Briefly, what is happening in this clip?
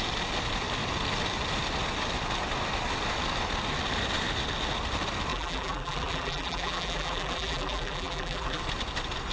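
Steady rush of freefall wind over a skydiving camera's microphone, with a faint steady whistle in it.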